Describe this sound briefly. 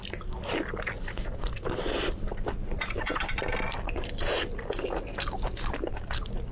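Close-miked eating sounds: repeated bites, wet chewing and crunches, with gloved hands handling sauced food.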